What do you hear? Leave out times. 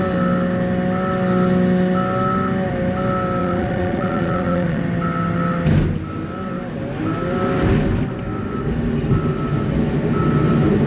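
A vehicle engine running.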